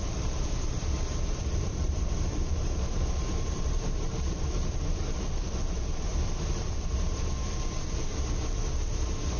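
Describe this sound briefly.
Bus running along a wet road, heard from inside the cabin at the front: a loud, steady low engine and road rumble with a hiss of tyres and rain high above it.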